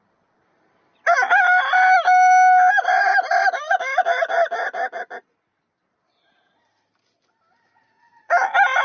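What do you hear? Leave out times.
Roosters of different heritage breeds crowing one after another.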